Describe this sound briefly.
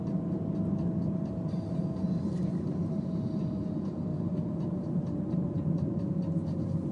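Car driving along a country road, heard from inside the cabin: steady engine and tyre noise.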